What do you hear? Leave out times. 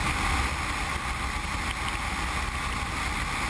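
Great Lakes 2T-1A-2 biplane's four-cylinder Lycoming engine and propeller running steadily, heard together with the rush of air over the aircraft.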